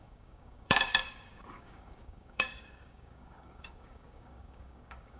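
Sharp metal-on-metal clanks with a short ringing tail: two close together about a second in, a louder one a second and a half later, then a couple of lighter clicks. These come from a steel socket and breaker bar working on an SR20DET cylinder-head bolt.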